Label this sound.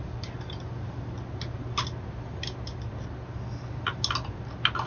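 hand tools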